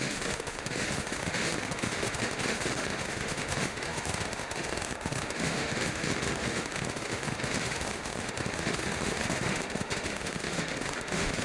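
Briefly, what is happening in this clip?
Chrysanthemum ground fountain.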